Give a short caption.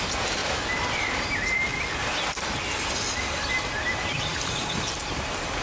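Small birds chirping over a steady outdoor background hiss.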